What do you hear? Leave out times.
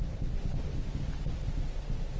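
Deep, steady rumble of the Saturn IB's first-stage rocket engines during ascent, with a faint hum above it.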